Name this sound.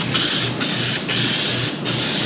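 spray can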